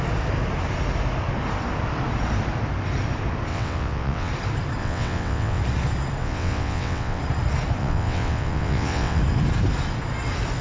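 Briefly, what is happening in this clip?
Steady city road traffic, with cars and buses passing.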